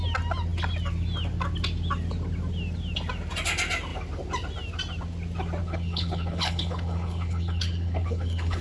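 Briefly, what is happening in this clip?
A mixed poultry flock clucking, with high, short chick peeps scattered throughout.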